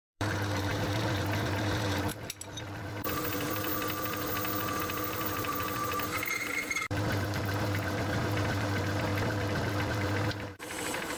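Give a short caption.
Metal lathe running with a large twist drill boring out a dial ring held in the chuck: a steady motor and spindle hum under a fine rattling cutting noise.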